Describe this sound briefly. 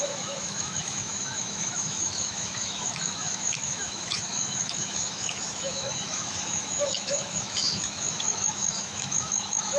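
Crickets chirping in a steady, high, pulsing trill.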